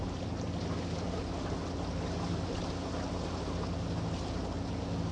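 A sailing yacht's inboard diesel engine running at a steady drone, mixed with rushing wind and water.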